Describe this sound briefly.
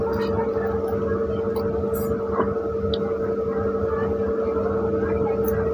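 Close-mic eating and drinking sounds: sips and gulps of water and chewing of soft pav bread, heard as scattered short wet clicks over a steady hum.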